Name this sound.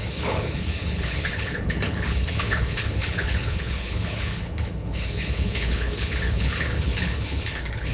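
spray can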